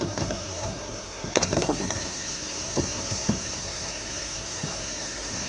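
Scattered sharp clicks and knocks from hand work at the open front door of a Toyota Prado during a door stopper (check strap) replacement, loudest as a quick cluster about a second in, over a steady workshop hiss.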